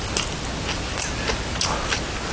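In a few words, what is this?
noodle slurping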